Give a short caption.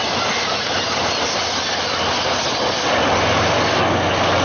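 ZSU-57-2 self-propelled anti-aircraft gun on the move, its V12 diesel engine running with the clatter of its steel tracks.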